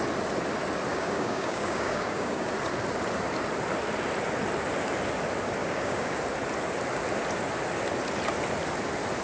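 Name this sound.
river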